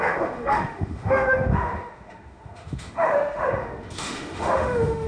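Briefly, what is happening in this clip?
Dogs in kennel runs barking and whining: a string of short, pitched yelps and whines.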